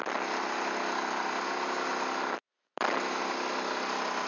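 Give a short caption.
Gasoline engine of a Norwood HD36 portable bandsaw mill running steadily under load as the band blade saws through an elm log.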